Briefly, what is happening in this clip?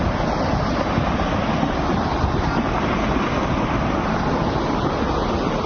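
Landslide.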